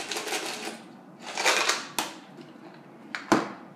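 Small pieces of gum rattling out of a plastic tub into a bowl of snacks in two or three bursts, clattering against the bowl. A single sharp knock comes near the end.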